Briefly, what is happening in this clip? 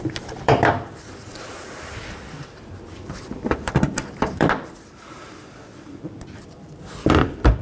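Plastic push-pin retainers being pressed and locked into a plastic radiator core support cover: scattered sharp clicks and snaps at irregular intervals, with quiet handling of the plastic in between.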